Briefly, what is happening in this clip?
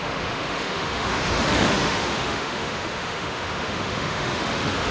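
Baltic Sea waves washing onto a sandy beach.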